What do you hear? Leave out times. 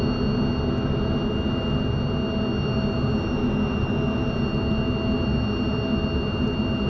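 An F-16 fighter's turbofan engine running, heard inside the cockpit as the jet rolls along the runway.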